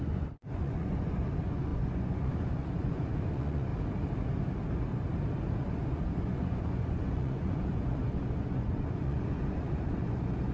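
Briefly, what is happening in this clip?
Steady road noise inside a car's cabin at highway speed: tyres on the pavement and the engine's low drone.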